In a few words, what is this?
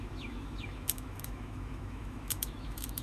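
battery spark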